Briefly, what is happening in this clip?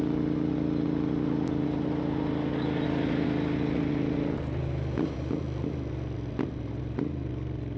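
Motorcycle engine running at a steady speed.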